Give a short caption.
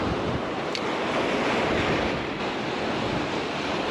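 Heavy surf breaking on a rocky boulder shore, with strong wind buffeting the microphone.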